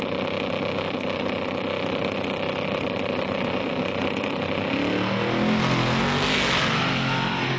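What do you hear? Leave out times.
Drag-race car engines: one held at steady revs.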